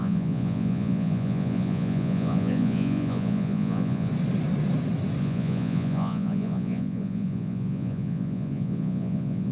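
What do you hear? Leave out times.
A loud steady rush of water noise, the roar of floodwater around a car swept along at night, with voices heard over it.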